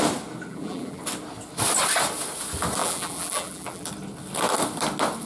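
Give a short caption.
Kraft honeycomb packing paper and plastic bubble wrap being pulled apart and handled, crinkling and rustling in irregular bursts.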